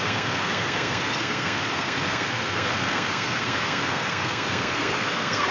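Loud, steady rushing noise, even and unbroken, spread from low to very high pitches.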